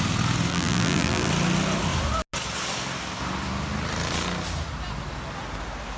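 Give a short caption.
Busy city street traffic heard through a phone microphone: cars passing under a steady low rumble.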